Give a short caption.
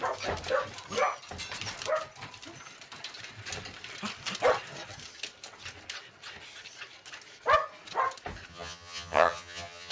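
Corgis barking excitedly, a few short barks at a time, with light clicking and rattling in between.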